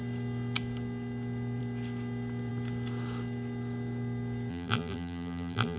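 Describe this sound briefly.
Handlebar mode-button presses on a Kawasaki H2 SX SE+: about ten short, sharp clicks spaced irregularly, as the suspension values are stepped through. Under them runs a steady low electrical hum.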